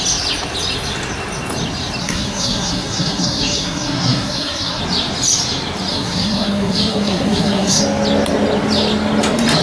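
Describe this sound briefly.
Small birds chirping throughout, over the steady hum of a distant jet ski engine running at speed.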